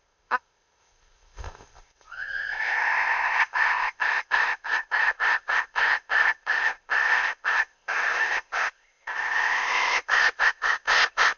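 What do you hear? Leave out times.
Recorded hen call played as a lure for wild cocks: a short rising squawk.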